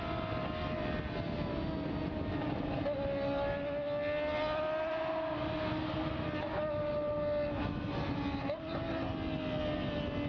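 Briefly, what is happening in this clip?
Yamaha FZ6's 600 cc inline-four engine pulling at highway speed, its pitch slowly rising and falling with the throttle.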